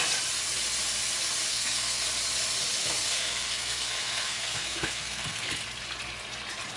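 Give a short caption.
Home-canned potato chunks sizzling as they go from a glass jar into hot oil in a cast-iron skillet.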